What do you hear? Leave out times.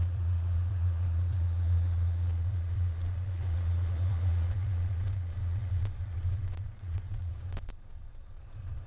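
Passenger train running at speed, heard from inside the carriage as a steady low rumble.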